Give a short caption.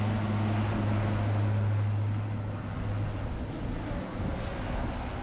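Turboprop aircraft engines running on an airport apron.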